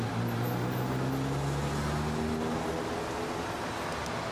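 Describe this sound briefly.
Motor engine noise over a steady low city hum.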